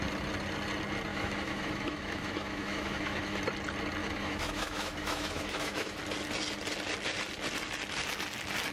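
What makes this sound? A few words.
cracker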